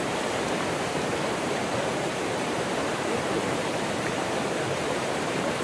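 Steady rush of river water, an even noise with no breaks.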